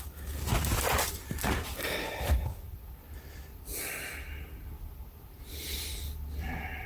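A man breathing out a couple of times close to the microphone, with a few light knocks from handling the camera in the first two seconds.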